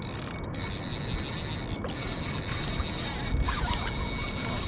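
Spinning reel's drag buzzing steadily as a hooked gummy shark pulls line off, with a brief break about two seconds in.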